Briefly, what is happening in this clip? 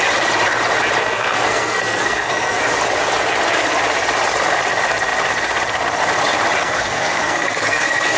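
Mil Mi-17 helicopter hovering, its twin turboshaft engines and main rotor running steadily: a continuous rotor chop under a steady high whine.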